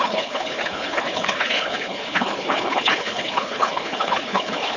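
Pot of mung bean soup boiling on a gas stove: a soft, irregular popping and ticking of bubbles breaking at the surface.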